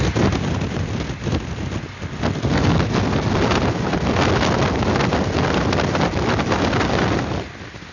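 Wind rushing and buffeting the microphone through a car's lowered side window at highway speed, mixed with road noise from the wet highway. It falls away sharply near the end.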